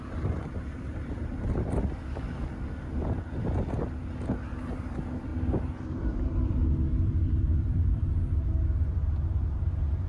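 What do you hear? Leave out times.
Sleeper bus running at speed on the highway, heard from inside the cabin: a steady low engine drone and road rumble.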